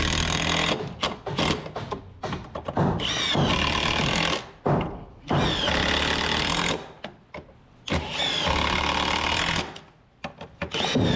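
Milwaukee cordless impact wrench hammering bolts through a steel beam bracket into a timber beam, in about six bursts of one to two seconds each with short pauses between them.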